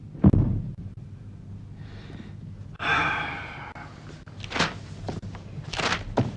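A door shutting with one sharp thud under half a second in. About two and a half seconds in comes a noisy rush lasting about a second, and a few short sharp sounds follow near the end.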